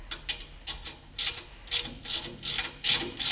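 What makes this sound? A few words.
ratchet wrench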